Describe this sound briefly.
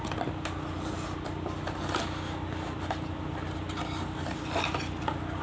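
Cardboard and plastic being handled: light scrapes, rustles and a few sharp taps as a clear plastic display case is slid out of a cardboard box, over a steady low hum.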